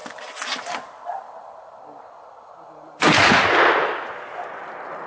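A single rifle shot from an Uberti replica of the first Model 1894 Winchester lever-action in .38-55, loaded with 44 grains of 3F Swiss black powder. It comes about three seconds in, after a few faint clicks, and its echo dies away over about two seconds.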